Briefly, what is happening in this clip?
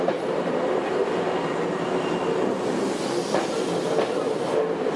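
Hankyu electric commuter train passing slowly at close range, its wheels clacking over rail joints with a steady whine from wheels on rail.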